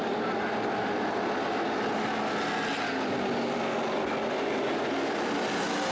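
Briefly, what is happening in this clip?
A field of NASCAR Late Model stock cars racing, their V8 engines overlapping in a continuous loud drone. The pitch keeps rising and falling as the cars pass, lift into the turns and accelerate out.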